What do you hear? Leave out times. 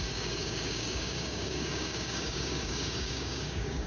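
Tomahawk steak sizzling on a hot cast-iron grill pan, a steady loud hiss of searing meat.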